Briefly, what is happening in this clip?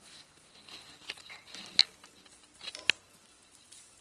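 Persian kittens scrambling and playing on a metal-framed cat hammock: scattered soft rustling and tapping.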